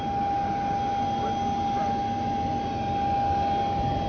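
Turbine of a parked business jet running: a steady rush with one constant high whine over it.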